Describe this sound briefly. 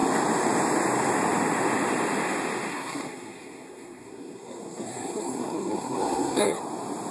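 Big storm-surge waves breaking and washing up a sandy beach.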